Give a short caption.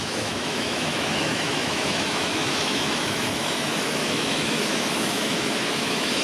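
Bucur LF low-floor tram rolling slowly through a turn, a steady, even running noise of the tram on its rails.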